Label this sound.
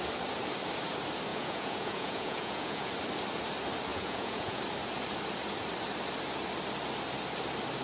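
rain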